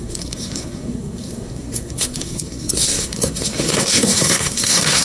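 Costume-jewelry necklaces being handled while a clasp is worked open: faint clicks and rustles of metal chain and plastic beads. Near quiet at first, the clicks start about three seconds in and grow busier toward the end.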